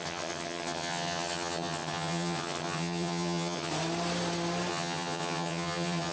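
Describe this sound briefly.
Band sawmill running with a steady engine hum over constant machine noise. The hum's pitch shifts and dips briefly several times, as the machine works under load.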